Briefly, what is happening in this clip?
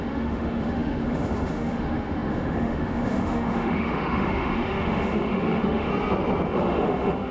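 A London Underground S Stock train running through a tunnel, heard from inside the carriage: a steady loud rumble of wheels on rail.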